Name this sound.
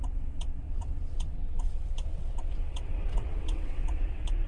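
turn signal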